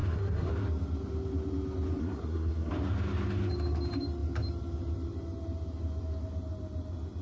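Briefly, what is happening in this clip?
Beko front-loading washing machine spinning its drum, a steady motor hum and whine.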